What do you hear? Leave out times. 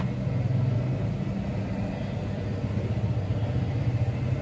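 Potato chips deep-frying in a sunken fryer, the oil bubbling and sizzling steadily over a continuous low rumble.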